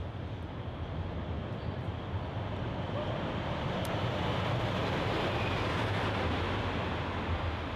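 A train passing on the steel elevated viaduct overhead: a heavy, steady rumble that swells to its loudest past the middle and eases a little toward the end. A single lighter click about four seconds in.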